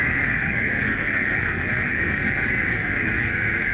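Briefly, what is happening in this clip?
BMW GS boxer-twin motorcycle riding along a road, its engine and wind noise running steadily.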